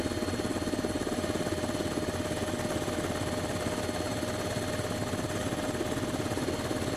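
Steady engine drone from the aircraft filming from above: a low hum with a constant mid-pitched whine over it.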